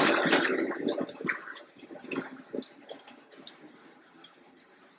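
Countertop blender motor winding down and stopping within the first second or two, the thick shake settling in the jug; after it, only a few faint clicks and knocks.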